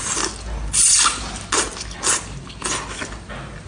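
Close-up eating sounds: a series of short wet bites and slurps as pale strands are pulled with the lips from a bundle of fibrous green stalks, the loudest about a second in.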